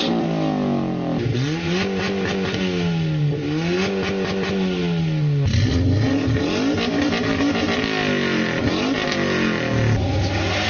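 Two Subaru Impreza sedans' flat-four engines revved in turn while parked: the first is blipped up twice, each time held high for a couple of seconds and then let fall. About five and a half seconds in, a second Impreza takes over with quicker, more varied revs.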